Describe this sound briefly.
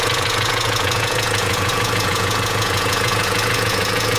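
Volvo V40 engine running steadily at idle, heard close up under the bonnet, with a rapid, even knocking from inside the engine: the knock the owner is trying to trace.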